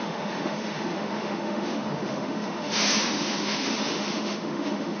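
Graphite pencil scratching on paper in short drawing strokes, with one louder stroke about three seconds in.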